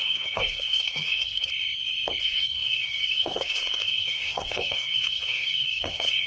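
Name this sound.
insects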